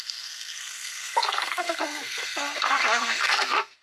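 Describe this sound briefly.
Cold water pouring into a cooking pot of tripe, a steady splashing rush.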